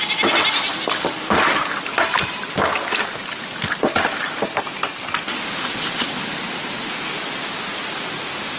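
Raw chicken pieces being squeezed and turned by hand in a wet turmeric and salt marinade: irregular wet slaps and squelches for about six seconds, then only a steady hiss.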